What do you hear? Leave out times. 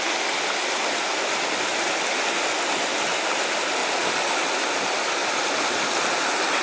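Shallow rocky stream rushing over stones and small rapids, a steady, unbroken sound of running water.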